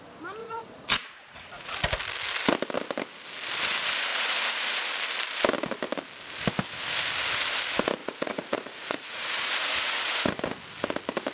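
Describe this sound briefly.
Aerial fireworks display: sharp shell bursts bang one after another over long stretches of dense crackling.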